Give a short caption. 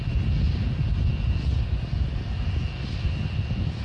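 Low, steady rumble.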